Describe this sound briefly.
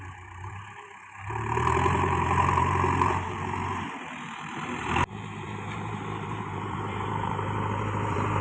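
JCB backhoe loader's diesel engine running under load as the machine pushes and levels soil with its front bucket.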